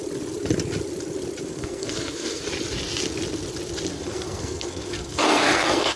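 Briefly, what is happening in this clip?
Bicycle rolling along a concrete road, a steady rolling hum from the tyres and bike.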